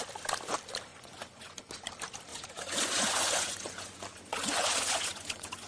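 A hooked fish splashing and thrashing at the surface in shallow water as it is pulled in to the shore, with a few sharp knocks early on and two longer bursts of splashing about two and a half and four seconds in.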